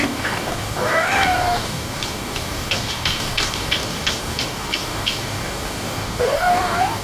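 Ragdoll cat meowing twice, each meow rising in pitch and then holding, which the owner takes for jealousy at getting no attention. Between the two meows comes a quick run of sharp clicks.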